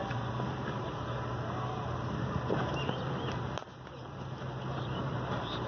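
Open-air background: a steady low hum with a few faint bird-like chirps. One sharp click comes about three and a half seconds in, after which the background briefly drops.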